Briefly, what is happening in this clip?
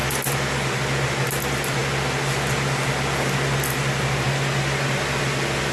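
Miniature pinscher and cat play-fighting.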